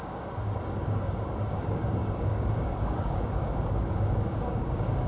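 Steady road and tyre rumble inside a moving 2024 Chevy Bolt electric car, with no engine note, getting a little louder about half a second in.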